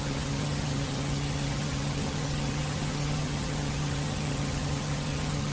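Steady electrical mains hum with a stack of buzzing overtones over an even hiss of tape noise; no sound of the disc tray is heard.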